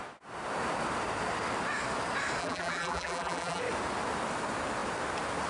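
Steady outdoor background noise with a few faint crow caws about one and a half to two and a half seconds in.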